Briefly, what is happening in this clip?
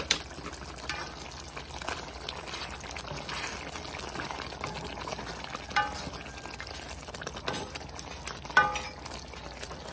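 Thick mechado sauce simmering and bubbling in a wok, stirred with a spatula, with a few sharp taps of the spatula against the pan.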